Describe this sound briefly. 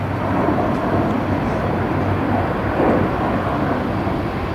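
Embraer KC-390 jet transport's twin IAE V2500 turbofans heard in flight as it banks through a display turn.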